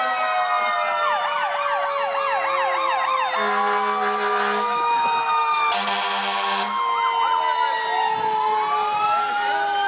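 Fire truck sirens: a long wailing tone slowly falling in pitch throughout, joined about half a second in by a fast yelping siren for about two seconds. Two long horn blasts sound around the middle, and near the end a siren winds up again.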